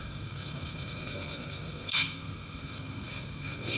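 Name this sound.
pencil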